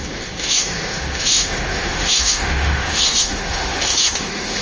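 Swivel vegetable peeler scraping down a raw carrot in short strokes, six strokes a little under a second apart.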